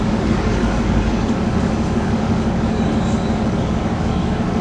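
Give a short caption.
Steady engine and road rumble inside a moving double-decker bus, with a low drone under it.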